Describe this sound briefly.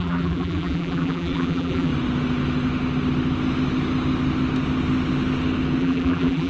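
New Holland T7 tractor's diesel engine running with the plough lifted.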